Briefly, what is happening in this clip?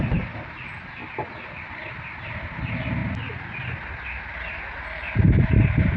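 Short high chirps from birds repeat steadily in the background.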